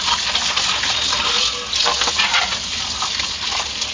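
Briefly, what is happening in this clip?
Tap water running onto stainless steel plates as they are rinsed and rubbed by hand, with frequent light clinks of the steel plates knocking together.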